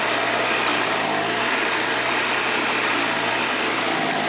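Small engine-driven cassava grating machine running steadily as peeled cassava is pushed through it: a constant engine drone under a dense grinding noise.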